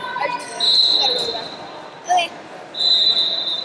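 Wrestling shoes squeaking on the mat as the wrestlers move and hand-fight: two long, high, steady squeaks, about half a second in and again near the end, with a short chirp between them. Voices call out in the background, echoing in a large gym.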